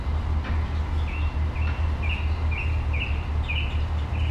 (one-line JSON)
{"title": "Green Lane, La Canada, CA - Midmorning Suburban Sounds", "date": "2018-06-20 10:30:00", "description": "Midmorning Birdsong, including a Spotted Towhee, and construction sounds in a suburban development on a south slope of the San Gabriel Mountains in California.\nSchoeps MK2 omni capsules splayed out 90 degrees into Nagra Seven.", "latitude": "34.22", "longitude": "-118.20", "altitude": "485", "timezone": "America/Los_Angeles"}